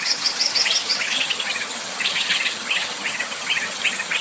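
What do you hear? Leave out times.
Small songbirds chirping and trilling in dense, rapid runs over the steady rush of flowing water.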